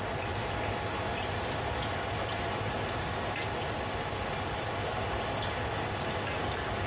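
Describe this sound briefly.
Battered shrimp tempura frying in shallow hot oil in a small saucepan.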